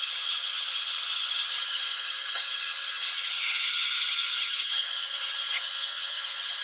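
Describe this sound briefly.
Bench drill press running with a steady hum while its bit cuts 10 and 12 mm holes through a steel plate, a harsh high scraping.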